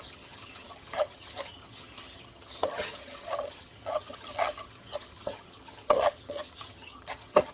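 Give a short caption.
Marinated chicken pieces sizzling in oil in a stone-coated non-stick frying pan while a slotted spatula stirs them.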